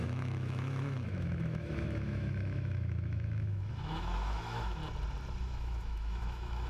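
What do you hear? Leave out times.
KTM 1190 Adventure R's V-twin engine pulling through deep sand, its revs rising and falling several times as the throttle is worked.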